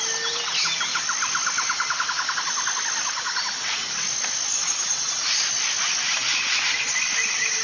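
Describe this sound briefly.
Forest ambience: insects chirping steadily in a fast even pulse.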